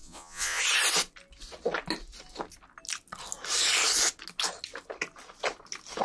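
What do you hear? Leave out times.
Close-miked eating.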